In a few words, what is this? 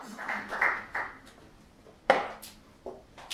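applause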